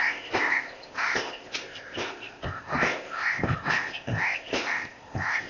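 Crows cawing over and over, about two caws a second, with a short break a little before the middle.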